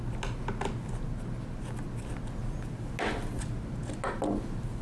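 Small metal clicks of a screwdriver backing a screw out of the front of a 1920s Monroe mechanical calculator, with one sharp click about three seconds in and a few quicker clicks just after four seconds as the screw is taken out.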